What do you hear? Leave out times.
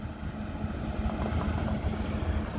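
NS VIRM double-deck electric train rolling past, its wheels clicking sharply over rail joints and points, with a few brief wheel squeals.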